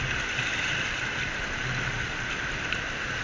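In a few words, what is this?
river water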